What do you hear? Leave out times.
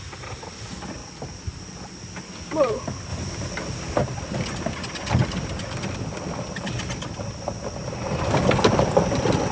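Handling noise of a phone being carried and moved.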